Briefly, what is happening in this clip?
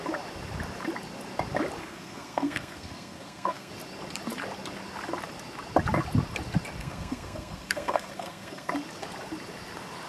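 Small lake waves lapping at the shore and dock in faint, irregular little splashes.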